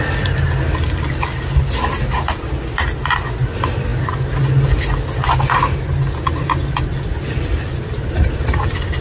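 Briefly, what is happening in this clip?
Light taps, clicks and scratches of small materials and tools being handled, scattered irregularly, over a low steady hum.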